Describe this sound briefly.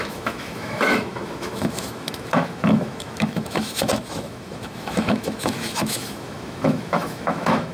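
Irregular clicks, knocks and rubbing of a power cord and its plastic plug being handled against hard plastic cases.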